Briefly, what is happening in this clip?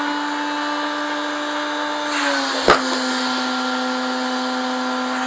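Elektrosila-2 vacuum cleaner (1985, Soviet-made) switched on.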